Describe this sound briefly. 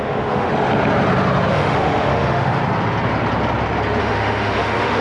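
A vehicle engine idling steadily.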